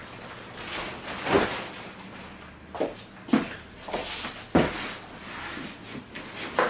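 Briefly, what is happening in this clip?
A large cardboard box being handled and climbed in and out of: cardboard rustling with about five sharp knocks and thumps spread through it.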